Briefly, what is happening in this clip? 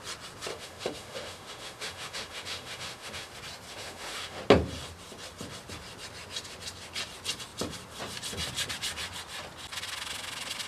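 1000-grit sandpaper rubbed by hand over the feather-fill G2 primer on a 1953 Ford F100's cab, in quick back-and-forth strokes.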